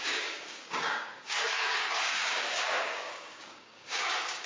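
Hand trowel scraping and scooping through damp concrete mix in a wooden form, in gritty scrapes: a short one about a second in, a longer stretch in the middle, and another near the end.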